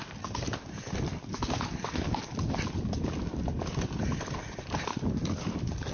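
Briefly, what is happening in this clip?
Hooves of Tennessee Walking Horses galloping on a dirt-and-gravel trail.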